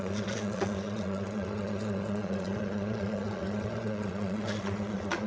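Steady low hum with a light hiss in a kitchen where a gas burner is lit under a pan of heating mustard oil, broken only by a couple of faint clicks.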